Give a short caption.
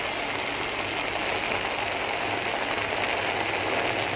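Steady, low sizzling hiss of layered biryani cooking in a non-stick pan on a gas stove.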